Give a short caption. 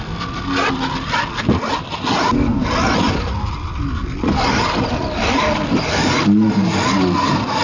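Radio-controlled monster truck running on a dirt track: its motor revs up and down, its tires scrabble in the dirt, and there are sharp knocks as it lands and tumbles.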